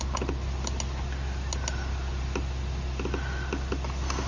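Sharp clicks from a laptop being operated, several in quick pairs during the first two seconds and then fainter and sparser, over a steady low hum.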